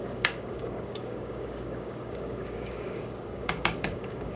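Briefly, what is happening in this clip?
A pot of cabbage soup simmering and being stirred with a spatula, liquid sloshing steadily.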